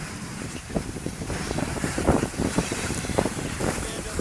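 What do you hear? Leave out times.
Wind buffeting the microphone as the camera moves down a snow slope.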